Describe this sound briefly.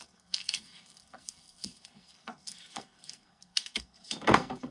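A blue hand hose cutter clicking and snapping as it bites through a hydraulic steering hose, a string of short sharp clicks.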